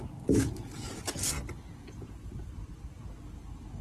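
A hand wiping sanding dust off the painted leather surface of a watch box, a few soft rubbing strokes in the first second and a half. A single sharp knock sounds about half a second in.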